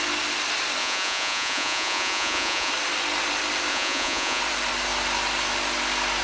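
Jigsaw running at a steady speed, its blade cutting a cope along the profile of painted baseboard trim.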